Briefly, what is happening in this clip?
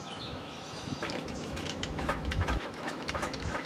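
Irregular clatter, clinks and knocks of camping gear and dishes being handled and packed up.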